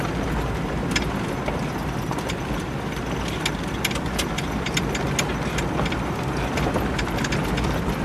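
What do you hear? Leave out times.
Steady road and engine noise heard from inside a slowly moving car with the passenger window open, with scattered light clicks.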